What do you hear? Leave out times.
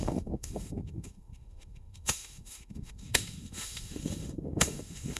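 A hoe chopping into soil and grass clumps while weeding.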